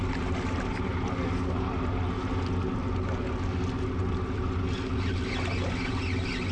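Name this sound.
boat engine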